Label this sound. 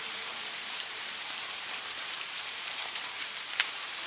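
rain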